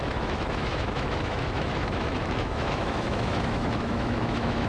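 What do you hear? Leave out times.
Benelli TRK 502's parallel-twin engine through its stock exhaust, cruising at steady throttle, heard from the rider's seat with wind buffeting the microphone.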